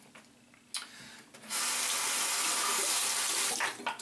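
Bathroom sink tap running into the basin for about two seconds, then shut off just before the end, after a click about a second in.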